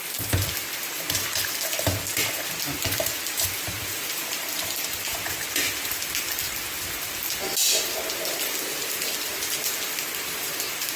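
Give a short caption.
Steady rain falling on trees and grass, with scattered drop ticks.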